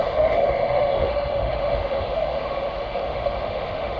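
Quasar VHS camcorder's small built-in speaker playing back a home-video tape: a steady hiss with a low hum underneath.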